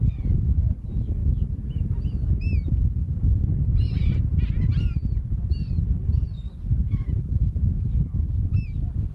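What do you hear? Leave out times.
Birds calling again and again, short high calls scattered through the whole stretch, over a heavy rumble of wind on the microphone.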